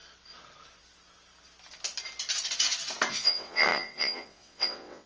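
Glass jar rattling and clinking as sunflower seeds are tipped from it, starting about one and a half seconds in, with several short ringing clinks of glass a little after the midpoint.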